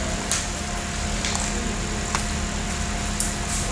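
Steady background hum and hiss of a recording microphone, with four faint, evenly scattered clicks of the kind a computer mouse makes.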